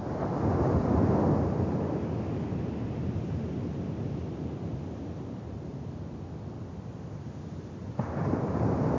On the sand, St Ninian's Isle, Shetland, UK - The wind blowing over a beer bottle buried in the sand
After a lovely walk around the headland trying to photograph and record sheep, myself, Kait and Lisa had a picnic. One feature of this picnic was some tasty Shetland ale, and carrying the empty glass beer bottle back across the island, I was delighted by the sound of the wind playing over the top of it, and the flute-like tones that emanated. When we got down to the beach, I searched for a spot in the sand where the bottle might catch the wind in a similar way, and - once I found such a spot - buried it there. I popped my EDIROL R-09 with furry Rycote cover down in the sand beside it, and left everything there to sing while I went to record the sand and the water by the shoreline. When I listened back to the recording, I discovered that a small fly had taken an interest in the set up, and so what you can hear in this recording are the waves bearing down on the beach, the wind blowing across the emptied beer bottle, and the tiny insect buzzing around near the microphones.